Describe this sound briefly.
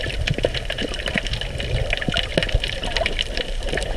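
Underwater ambience picked up by a submerged camera: a steady wash of water noise with many scattered sharp clicks and ticks, a few of them much louder.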